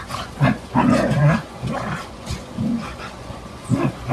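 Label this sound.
dog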